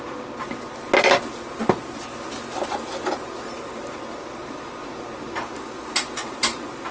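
Wooden boards and a glue bottle handled on a wooden workbench: a short clatter of knocks about a second in, then a single knock and a few light taps and clicks.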